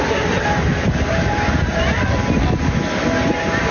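Loud, unsteady low rumble of outdoor street noise, with voices mixed in.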